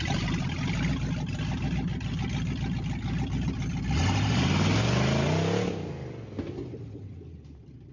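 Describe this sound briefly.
Lifted 1971 Chevrolet K5 Blazer driving, its engine running steadily under a constant bed of driving noise.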